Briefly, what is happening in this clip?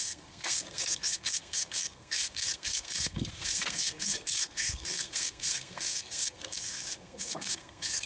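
Aerosol spray-paint can hissing in many short bursts, one after another, as dark grey paint is sprayed onto a model boat hull.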